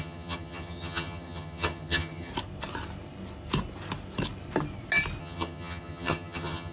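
Metal spoon scraping and clinking against a stainless steel bowl while stirring flour and chili powder together: irregular sharp clicks over a soft scraping, the loudest knock about four and a half seconds in. It stops at a cut near the end.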